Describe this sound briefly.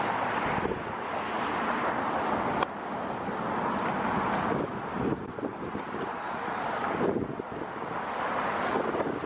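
Passing car traffic: a steady run of vehicles going by close at hand, the tyre and engine noise swelling and fading as each car passes, with some wind on the microphone.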